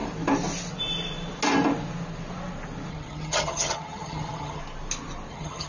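A few sharp knocks and clinks of cookware as a nonstick tawa is handled on a gas stove's burner grate, the loudest about one and a half seconds in.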